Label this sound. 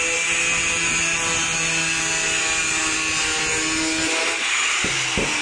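circular saw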